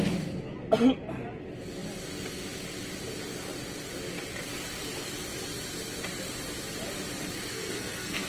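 A sharp click about half a second in, then a steady hiss.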